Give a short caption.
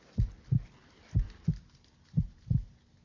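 Heartbeat sound.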